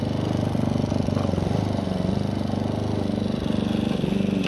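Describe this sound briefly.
Petrol walk-behind lawn mower engine running steadily under load while cutting long grass.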